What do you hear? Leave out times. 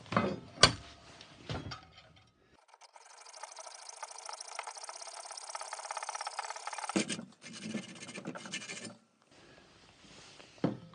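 Workshop tool work in separate bursts.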